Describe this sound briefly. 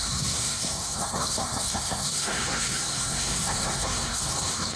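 Amrock chickens clucking in a run of short, soft notes.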